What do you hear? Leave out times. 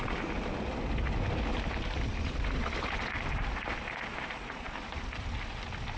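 Mountain bike rolling down a gravel trail: tyres crunching over loose stones and the bike rattling in a continuous clatter, with low wind rumble on the camera microphone.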